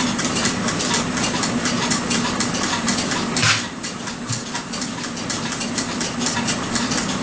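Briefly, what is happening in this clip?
Rapid, even ticking from a cuckoo clock's brass movement as it is handled and worked on, over a steady low hum.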